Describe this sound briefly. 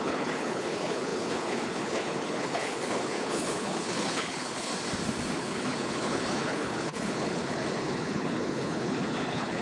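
New York City subway train entering the station and running along the platform: a slowly falling electric whine over steady wheel-on-rail rumble and clatter.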